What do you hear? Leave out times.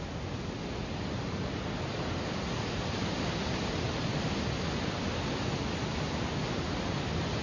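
A creek rushing over rocks at a small waterfall.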